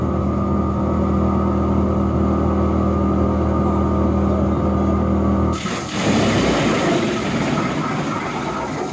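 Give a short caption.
Disc wood chipper running with a log being fed into it.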